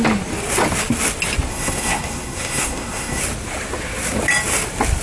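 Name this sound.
cutlery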